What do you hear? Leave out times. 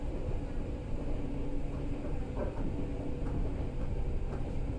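Meitetsu 6000 series electric train running between stations: a steady rumble of wheels on the rails under a constant motor and gear hum, with a few sharp clicks along the way.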